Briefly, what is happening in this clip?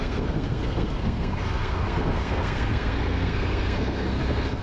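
Motorcycle engine running under way, its note shifting a little, with wind buffeting the microphone throughout.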